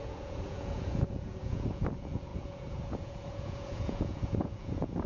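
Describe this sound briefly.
A train running on rails: a steady rumble with a constant whine, and a few sharp clicks.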